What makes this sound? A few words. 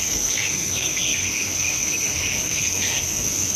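insects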